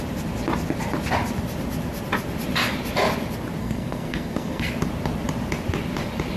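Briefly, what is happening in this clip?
A hand rubbing and stroking a Russian Blue cat's fur.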